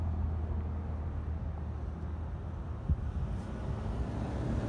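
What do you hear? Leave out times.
Road traffic passing over the crossing.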